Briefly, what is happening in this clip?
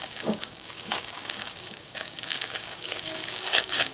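Small trading-card packet wrappers being torn open and crinkled by hand: irregular crackling and rustling.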